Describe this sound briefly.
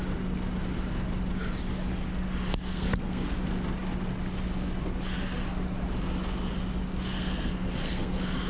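Small passenger ferry's engine idling while moored at the pier: a steady low drone with a constant hum.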